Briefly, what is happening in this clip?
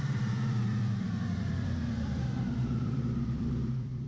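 Twin-turbocharged 5.0 L Coyote V8 of a 2016 Mustang GT under full throttle on a chassis dyno.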